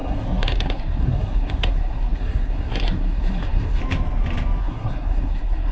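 Kanazawa Seaside Line rubber-tyred automated train running along its elevated guideway: a steady low rumble with irregular creaks and sharp clicks every second or so.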